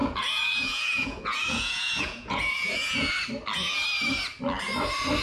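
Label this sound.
piglet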